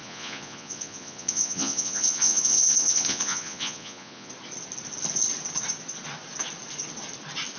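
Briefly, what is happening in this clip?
Two small dogs play-wrestling, with scuffling and short dog noises coming in irregular bursts.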